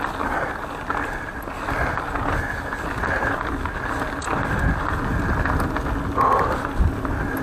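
Mountain bike rolling fast over a dirt trail: steady tyre and riding noise with small clicks and rattles from the bike, and one louder clatter about six and a half seconds in.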